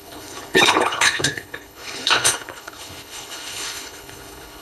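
Watercolour paintbrush clinking and knocking against hard painting gear as it is put down: two quick clusters of clinks with a brief ring, the first about a second in, the second near the middle.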